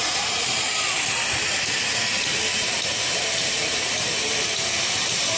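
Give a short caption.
Steady steam hiss from Dollywood's standing steam locomotive No. 192, a 1943 Baldwin 2-8-2.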